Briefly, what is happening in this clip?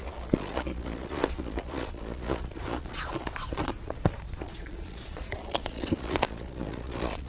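Close-miked crunching of crushed purple ice being bitten and chewed by mouthfuls.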